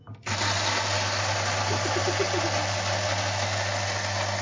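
Small electric blade grinder switched on about half a second in and running steadily, its motor humming under a loud, even whirr as it grinds cocoa nibs with sugar.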